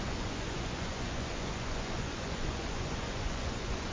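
Steady, even hiss with no other sound, at an unchanging level.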